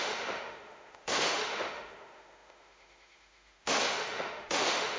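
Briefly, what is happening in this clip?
WASR-10/63 AK-type rifle in 7.62×39mm fired semi-automatically.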